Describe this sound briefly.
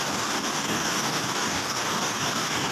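Whitewater river rapids rushing loudly and steadily.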